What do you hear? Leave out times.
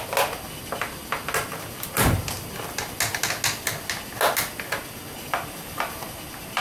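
Irregular light clicks and ticks of a small screwdriver and loosened screws on the plastic bottom case of an Acer Aspire 5680 laptop as the screws are taken out, coming in scattered clusters.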